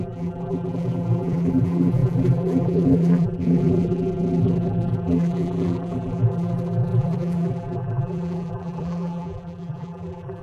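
A motor vehicle's engine running steadily, a low hum that swells to its loudest around the middle and then eases off.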